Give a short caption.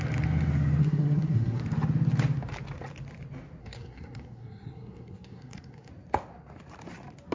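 Clear plastic zip-lock bags of parts and a cardboard box being handled, with irregular crinkling, rustling and clicking.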